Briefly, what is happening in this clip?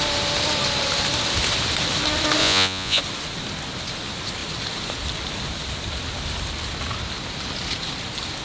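Swamp insects.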